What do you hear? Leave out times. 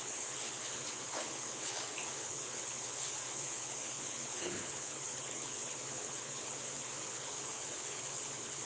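A steady, high-pitched hiss.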